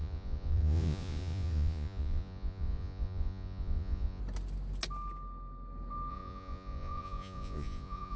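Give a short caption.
2002 Jaguar XKR's supercharged V8 idling steadily, revved and let fall back several times.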